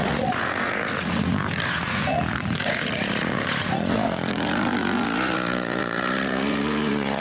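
Motocross bike engine racing on a dirt track, revving up and down close by from about halfway through, its pitch wavering with the throttle.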